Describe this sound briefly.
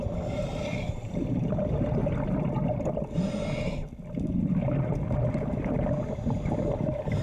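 Underwater sound of scuba divers breathing through regulators.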